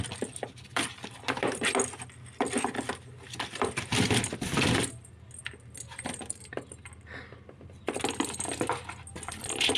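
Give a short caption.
A kitten pouncing on and batting a small ball around the floor of a cardboard box: irregular scratches and scrapes of claws on cardboard, with clinking rattles from the ball, coming in busier flurries now and then.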